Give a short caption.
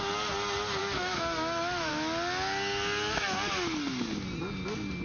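Sportbike engine held at high revs during a rear-tyre burnout, its pitch wavering over the hiss of the spinning tyre.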